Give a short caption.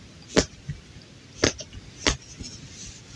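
Silicone pop-it fidget toy bubbles being pressed down one at a time by fingers, giving about eight sharp single pops at uneven intervals.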